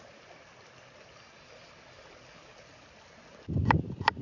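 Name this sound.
stream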